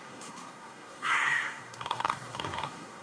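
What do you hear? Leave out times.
Crows cawing.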